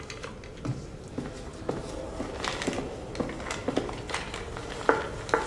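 Footsteps on a hard floor: light, slightly irregular steps, about two a second, starting a little over two seconds in, over a faint room hush.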